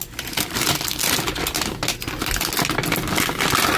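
Plastic wrapper crinkling and crackling as it is handled and pulled off a toy container: a fast, irregular run of sharp crackles.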